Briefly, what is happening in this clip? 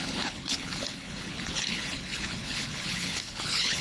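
Grass and leafy plants rustling and snapping as they are pulled by hand, with scattered crackles over a low steady hum.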